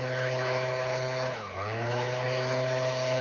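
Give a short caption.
Two-stroke backpack leaf blower running at high throttle, blowing water and debris off a wet driveway.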